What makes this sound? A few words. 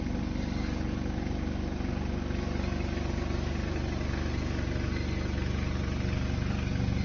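snowblower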